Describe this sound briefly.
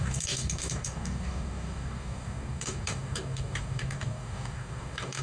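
Locking pliers clicking and clinking against the steel shoe hardware of a rear drum brake, in irregular clusters of sharp metal clicks.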